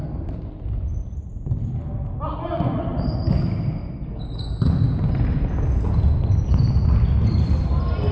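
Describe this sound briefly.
A futsal ball being kicked and bouncing on a wooden gym floor, with players calling out to each other, all echoing in a large sports hall.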